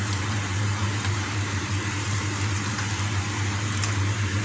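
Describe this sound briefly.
Beef and bean masala simmering and sizzling in an open aluminium pressure-cooker pot: a steady hiss over a low steady hum.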